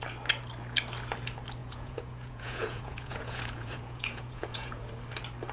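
A person chewing and biting crunchy deep-fried chicken: faint, scattered crunches and small clicks over a steady low hum.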